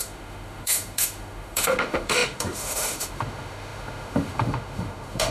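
Wooden spatula knocking and scraping against a metal wok while tossing stir-fried vegetable and glass-noodle filling. The strokes come irregularly, with a busy run of scraping about one and a half seconds in and a few more knocks near the end.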